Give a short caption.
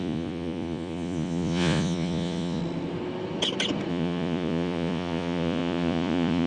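Steady road and engine noise from inside a moving car's cabin at highway speed, with a low hum that drifts slightly in pitch. A few short sharp sounds cut through it.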